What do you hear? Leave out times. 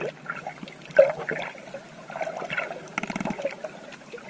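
Water sloshing and gurgling around a swimmer's GoPro.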